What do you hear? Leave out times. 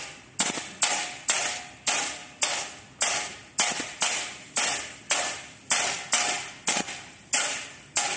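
A small hammer tapping a bearing and steel sleeve into a flanged aluminium housing. A few scattered sharp taps come first.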